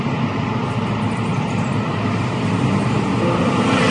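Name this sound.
car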